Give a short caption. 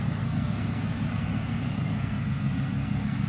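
New Holland CX 5090 combine harvester running steadily at working speed as it harvests and unloads barley: a continuous low engine drone that holds an even pitch and level.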